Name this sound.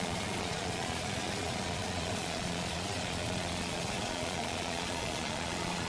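aircraft engine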